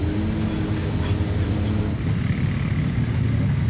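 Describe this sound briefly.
Off-road vehicle engines running.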